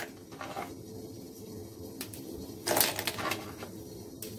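Bourbon biscuits being snapped by hand and the pieces dropped into a stainless steel mixer-grinder jar: several scattered crisp snaps and light clinks, the loudest about three seconds in.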